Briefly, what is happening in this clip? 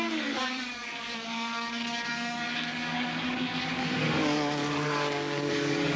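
Group 5 racing cars passing at full throttle. Their engine notes rise and fall several times as the cars accelerate, change gear and go by.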